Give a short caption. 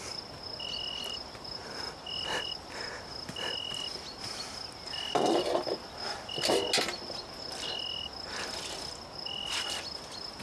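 Crickets chirping.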